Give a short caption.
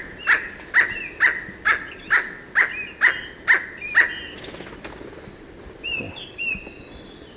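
Emerald toucanet calling.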